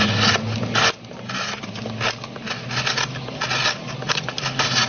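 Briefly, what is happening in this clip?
Blade of a Cold Steel SR1 Lite folding knife (8Cr14MoV steel) slicing strips off thick, rigid corrugated cardboard in a cardboard edge-retention test.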